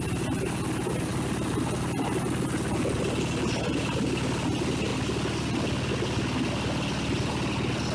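Small diesel engine running steadily at constant speed, driving a corn husker-sheller, with a few sharp clicks. Near the end a loud high hiss starts and lasts about a second.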